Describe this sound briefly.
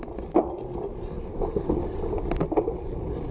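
Cyclocross bike ridden hard over bumpy grass: continuous rumble from the tyres and the bike, with frequent rattles and knocks from the bike and camera mount.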